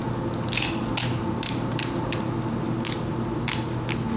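Scissors snipping through the lace of a lace frontal wig: about ten short, sharp snips at an uneven pace, over a faint steady hum.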